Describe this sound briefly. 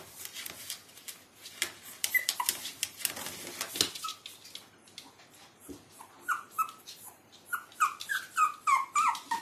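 Two Maltese puppies playing, giving short high-pitched cries in three clusters, with scuffling and sharp clicks and knocks as they tussle on a plastic tray and the floor.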